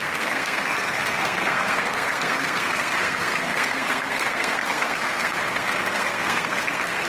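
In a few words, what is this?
applause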